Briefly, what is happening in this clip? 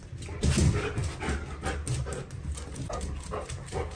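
A Dalmatian moving about on a laminate floor, its claws clicking in an uneven patter.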